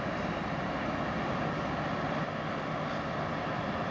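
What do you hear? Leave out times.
Semi-truck diesel engines running as tractor-trailers pull slowly through the lot.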